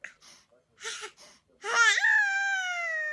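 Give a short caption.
A cat meowing over and over: about a dozen long, wavering meows in runs of two or three with short pauses between.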